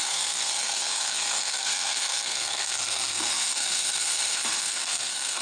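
Diced beef sizzling steadily as it fries in a saucepan. Later on a silicone spatula stirs the meat, with a few faint knocks against the pan.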